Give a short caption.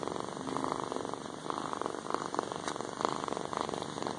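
Himalayan kitten purring continuously, close to the microphone.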